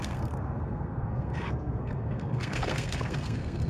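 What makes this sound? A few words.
water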